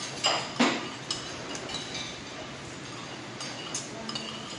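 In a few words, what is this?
cutlery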